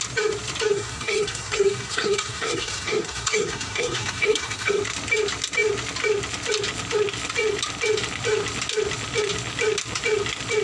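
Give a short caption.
Old Ruston-type 'black desi' diesel engine running steadily under load, driving a tubewell pump through flat belts and pulleys.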